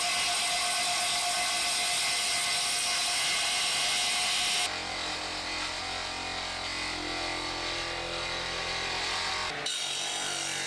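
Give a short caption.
Belt-driven electric wood planer (jointer) running and shaving a heavy timber beam fed across its cutter head. The cutting noise is loud and steady, changing abruptly several times.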